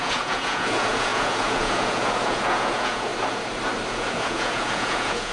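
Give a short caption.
Hose-nozzle pet grooming blow dryer blowing air through a cat's long coat.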